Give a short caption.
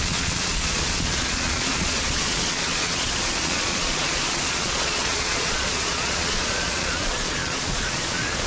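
Waterfall rushing: a loud, steady, even hiss of falling water, with irregular low rumbles underneath.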